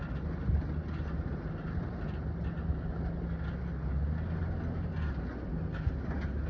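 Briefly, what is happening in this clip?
2013 Toyota Tacoma driving slowly over dirt, its engine running low and steady.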